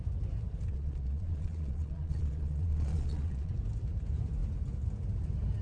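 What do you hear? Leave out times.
Tour bus driving, a steady low engine and road rumble heard from inside the passenger cabin.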